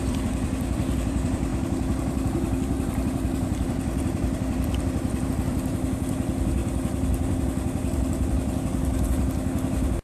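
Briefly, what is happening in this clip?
A steady mechanical hum, like an idling engine, with occasional faint clicks and crunches of a dog chewing a piece of chicken.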